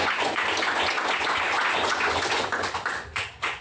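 A small audience applauding with dense, overlapping claps, dying away just before the end.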